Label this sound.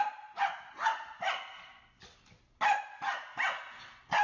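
dog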